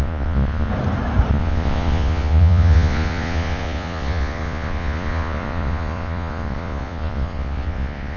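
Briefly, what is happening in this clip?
City street traffic: a steady low rumble with a vehicle passing close by.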